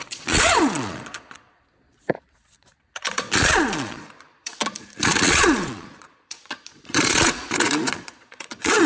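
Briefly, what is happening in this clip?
Impact wrench undoing the wheel bolts on a BMW F30's front wheel, in about seven short bursts that each fall in pitch as the tool winds down.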